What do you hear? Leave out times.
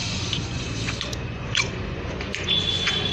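A person eating a soft, syrupy rasgulla.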